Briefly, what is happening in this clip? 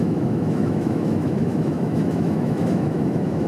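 Steady rumble heard inside the cabin of an Airbus A320 as it rolls down the runway on landing, with the ground spoilers raised to slow it; wheel and airflow noise hold at an even level throughout.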